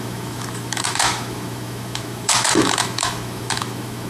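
Circle Crystal Pyraminx twisty puzzle being turned by hand, its plastic faces clicking as they rotate: two clicks about a second in, then a run of about five more.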